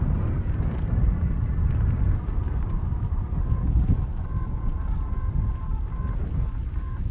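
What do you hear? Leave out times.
Wind buffeting the microphone with a low rumble from riding fast down a dirt trail, broken by a few sharp knocks as the bike hits bumps.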